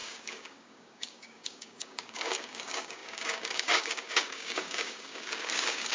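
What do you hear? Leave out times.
Thin plastic courier mailer bag crinkling and rustling as it is cut open with scissors and handled, with many sharp snips and crackles.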